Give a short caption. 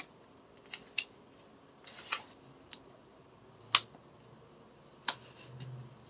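A paper envelope being opened by hand: a string of irregular sharp snips and crackles of paper.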